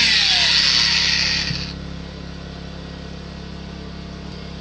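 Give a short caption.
Angle grinder driving a tiny Manpatools belt cutter attachment, running with a high whine as it carves into a wooden block, its pitch shifting as it is pressed into the wood.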